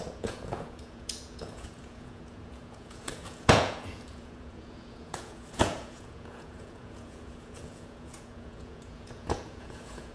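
Hand tools clicking and knocking on a cardboard shipping box as its seam is pried open with a screwdriver: a scatter of small taps, with sharper knocks about four, six and nine and a half seconds in.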